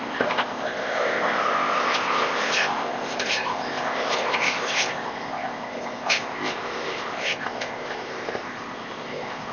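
Cooking at a mian jian bing (Taiwanese thick pancake) stall: a metal spatula scraping and knocking against the round pancake pan and a spoon stirring batter, with a few sharp clicks spread through. A steady din of street noise runs underneath and swells for a couple of seconds about a second in.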